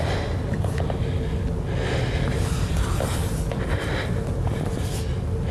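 A person's slow, audible breathing, three breaths over a few seconds, over a steady low room hum with a few small clicks.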